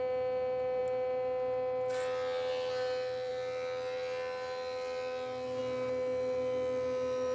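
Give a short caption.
Benchtop thickness planer running with a steady high motor whine.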